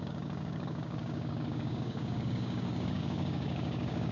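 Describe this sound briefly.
Harley-Davidson Softail Slim's V-twin engine running as the motorcycle rides up, growing steadily louder as it comes closer.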